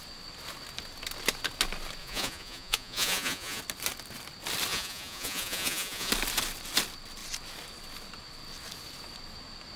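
Dry bamboo leaves and twigs crackling and crinkling as a hand pushes through leaf litter and grabs a green bamboo stem. The crackles come in irregular bursts, thickest in the middle, over a steady high insect trill.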